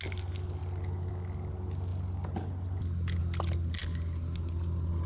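Insects droning steadily at a high pitch over a low, steady hum, with two sharp clicks about four seconds apart.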